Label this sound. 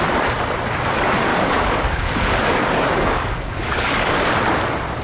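waves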